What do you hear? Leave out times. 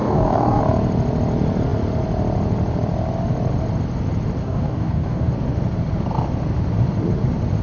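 Motorcycle engines running over a steady low rumble.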